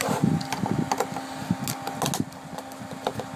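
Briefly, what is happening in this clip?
An electric fan running with a steady hum, under scattered clicks and knocks from a plastic three-pin mains plug and a screwdriver being handled on a table.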